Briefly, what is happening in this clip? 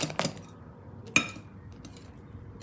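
Wire whisk beating banana batter in a glass mixing bowl.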